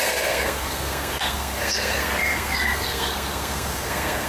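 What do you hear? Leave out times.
Small birds chirping on and off, short hooked calls repeated through, over a steady low hum.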